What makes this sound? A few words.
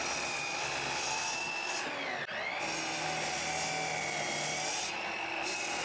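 miter saw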